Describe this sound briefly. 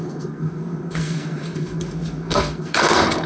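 A kitchen knife tapping and scraping on a plastic cutting mat as it cuts biscuit dough into strips, with scattered clicks and knocks as the pieces are handled and set on a plate. A steady low hum runs underneath.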